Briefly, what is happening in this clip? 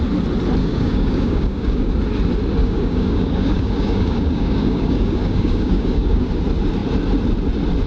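1920s NSWGR CPH 'Tin Hare' railmotor running steadily along the line: its diesel engine and wheels rolling on the rails, heard from an open window alongside the car.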